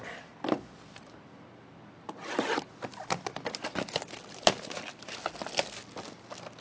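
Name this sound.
plastic wrapper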